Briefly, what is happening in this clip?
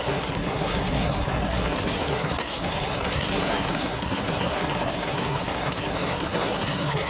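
Heavy rain falling steadily.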